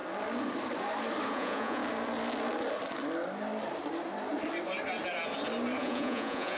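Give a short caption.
Subaru Impreza's flat-four engine revving hard, rising and falling again and again, with tires squealing and skidding as the car is driven sideways through a timed course.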